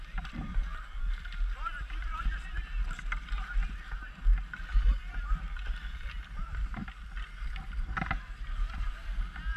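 Ice skates scraping and gliding on an outdoor rink, heard from a camera carried by a skater, over a steady low rumble. Distant children's voices call out. A single sharp knock comes about seven and a half seconds in.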